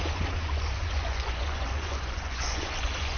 pier, Novigrad, Croatia - still poem
variation on Lepa Vida